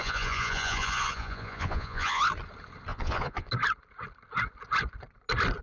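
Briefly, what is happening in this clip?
Onboard sound of a 4x4 RC buggy's electric motor and drivetrain whining as the throttle goes on and off.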